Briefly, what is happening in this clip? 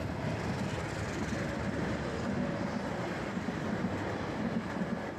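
Passenger train passing over a level crossing close by: a steady rumble of the carriages, with the wheels clattering irregularly over the rail joints. A faint steady tone comes and goes above it.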